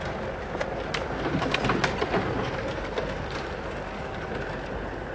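Birds calling: a dove cooing and quick, sharp chirps, busiest about one and a half seconds in, over a steady faint background.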